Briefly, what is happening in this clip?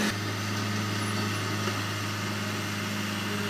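Diesel engine of heavy earthmoving equipment running at a steady speed, a constant low hum over mechanical clatter.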